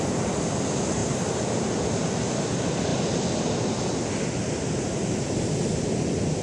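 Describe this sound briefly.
Heavy Pacific storm surf breaking continuously in a steady, unbroken wash of noise, with wind blowing across the microphone.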